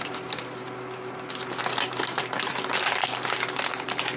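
Crinkly wrapper around a toy figure's accessory being handled and unwrapped by hand, crackling lightly at first and more busily from about one and a half seconds in.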